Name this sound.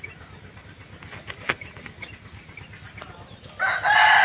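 rooster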